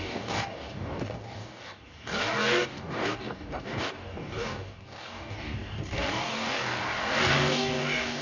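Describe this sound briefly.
Monster truck engine revving hard, its pitch rising and falling in repeated surges.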